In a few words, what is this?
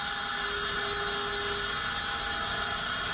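drill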